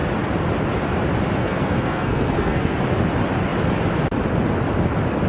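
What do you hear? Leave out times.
Ocean surf breaking offshore and washing up a sandy beach: a steady, even rush of water.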